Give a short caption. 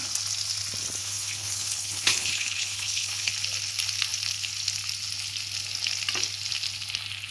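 Potato slices sizzling in hot oil in a metal kadai, with a few sharp taps of a spatula against the pan as they are stirred.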